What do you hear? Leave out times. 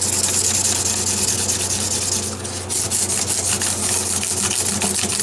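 Guitar frets being hand-sanded with 1200-grit abrasive through a steel fret guard: a quick back-and-forth rubbing hiss.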